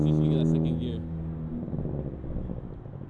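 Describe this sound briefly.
A Ford Focus ST's turbocharged four-cylinder engine pulling away in first gear under a learner driver. Its note rises slightly.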